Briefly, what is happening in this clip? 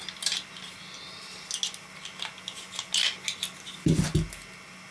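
Small clicks, taps and light scrapes of a plastic and metal camera belt-clip mount and its pin being handled and worked with a small Allen wrench.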